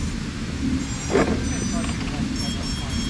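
Steady low outdoor rumble with faint, distant voices, one of them briefly louder about halfway through. Thin high-pitched tones come and go twice in the second half.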